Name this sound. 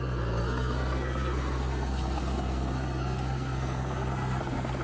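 diesel engine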